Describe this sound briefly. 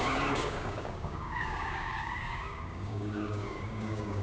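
Volkswagen Golf GTI Clubsport S's turbocharged 2.0-litre four-cylinder engine driven hard around a tight cone course. It revs up and drops back again and again through gear changes and corners, with tyres squealing through the turns.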